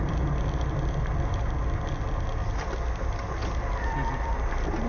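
Steady low rumble of a car's engine and tyres on the road, heard from inside the cabin through a dashcam microphone while driving.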